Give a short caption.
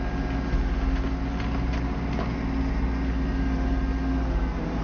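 Menzi Muck M335 spider excavator's engine and hydraulics running steadily, heard from inside the cab, the tone shifting as the boom and arm move, with a few sharp knocks.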